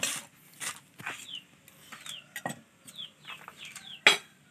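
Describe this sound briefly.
Scattered clinks and knocks of steel on steel and wood: the golok blade and cut nail pieces being handled on a wooden chopping block.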